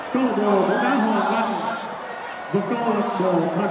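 A man talking, in two stretches of speech with a short break in between.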